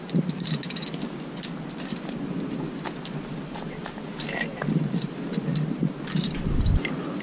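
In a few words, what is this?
climbing gear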